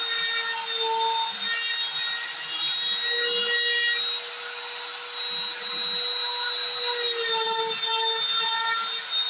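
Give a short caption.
Compact trim router, used as the spindle of a homemade CNC router, running at high speed with a steady high whine as its bit carves into MDF board. The whine dips slightly in pitch several times as the bit takes load, with rough cutting noise underneath.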